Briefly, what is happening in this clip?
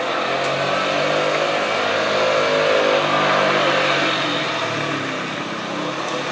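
A motor vehicle's engine running, its pitch slowly drifting up and down.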